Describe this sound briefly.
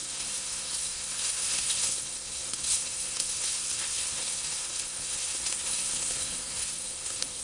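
Cabbage, onion and enoki mushrooms sizzling steadily in a cast-iron pan.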